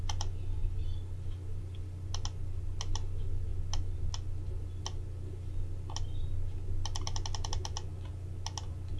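Computer mouse and keyboard clicking: single sharp clicks every second or so, then a quick run of about eight taps around seven seconds in. A steady low hum runs underneath.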